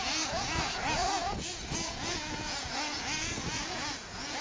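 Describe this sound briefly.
Two Thunder Tiger ST-1 radio-controlled stadium trucks running, their engines revving up and down constantly as they are driven hard across grass and dirt.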